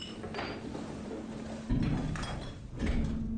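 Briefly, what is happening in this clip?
Hydraulic waste press compacting mixed household waste: crunching and clinking of bottles and packaging.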